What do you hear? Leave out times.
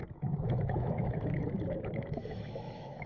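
Scuba diver breathing through a regulator underwater.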